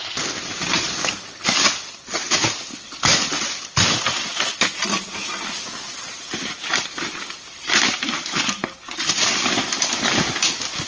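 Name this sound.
hoe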